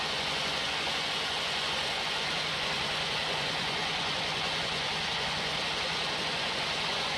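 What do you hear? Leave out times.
Band sawmill running steadily as its blade cuts through a large log: a constant machine drone with a strong hiss from the saw.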